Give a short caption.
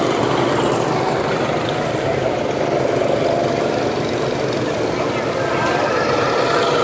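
Go-kart engines running on the track, the engine note swelling and fading several times as karts come past and pull away.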